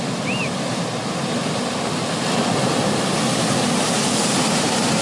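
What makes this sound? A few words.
ocean waves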